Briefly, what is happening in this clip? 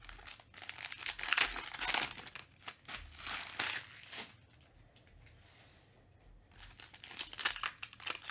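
Foil trading-card packs being torn open and crinkled by hand, in irregular bursts of crackling, with cards shuffled and set down between them.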